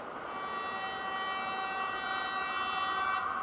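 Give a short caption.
Hyundai Rotem HRCS2 high-speed electric train approaching, its running noise growing steadily louder.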